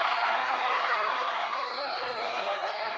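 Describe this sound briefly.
Live basketball game sound from the court: the ball bouncing and players' shoes squeaking in short chirps on the hardwood, with voices carrying through the arena.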